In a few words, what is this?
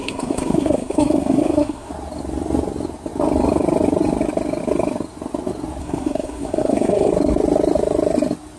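cat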